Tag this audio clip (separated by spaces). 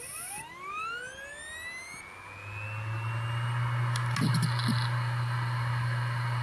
Retrocomputing SCSI2 SCSI PC Computers Datacenter Workstation